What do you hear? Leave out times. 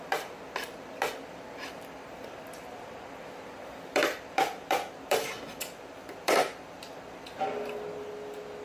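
Metal spoon clinking and scraping against ceramic plates while eating: irregular sharp clinks, some in quick runs of three or four.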